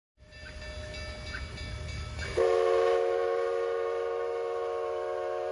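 Steam locomotive's chime whistle blowing one long, loud blast of several notes sounding together, starting about two and a half seconds in, over a low rumble.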